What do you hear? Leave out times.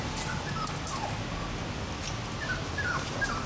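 Five-week-old Staffordshire puppies whimpering.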